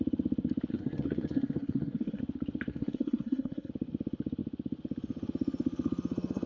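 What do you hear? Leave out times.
Off-road dirt bike engine running with an even, rapid firing pulse.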